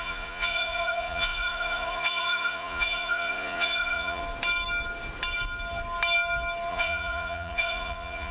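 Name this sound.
locomotive bell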